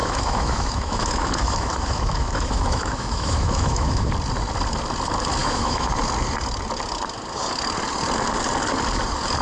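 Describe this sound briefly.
Mountain bike rolling fast down a dry, rocky dirt trail: tyres running over loose stones and gravel, with wind rumbling on the camera microphone.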